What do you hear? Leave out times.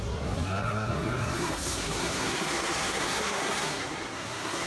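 Loud car engines revving and accelerating hard, their pitch sweeping up and falling back several times over steady road noise.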